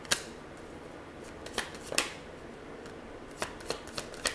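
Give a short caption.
Tarot cards being handled off to the side.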